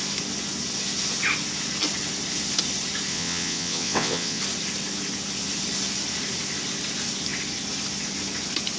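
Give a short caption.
Steady sizzling hiss of food frying in the background, with scattered small pops and clicks and a faint low hum underneath.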